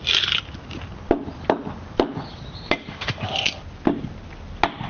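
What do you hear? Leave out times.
Small hatchet splitting firewood into kindling on a log chopping block.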